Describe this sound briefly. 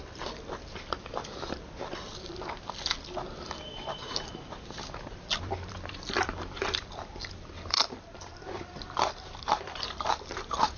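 Two people chewing and making mouth sounds as they eat rice, chicken and fried fish by hand, with many short, irregular clicks and smacks.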